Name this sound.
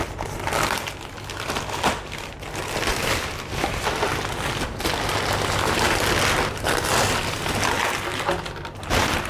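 plastic wrapping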